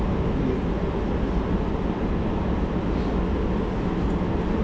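Cabin noise inside a JR Hokkaido 733 series electric train running at speed: a steady low rumble of wheels on rail and the car's running gear.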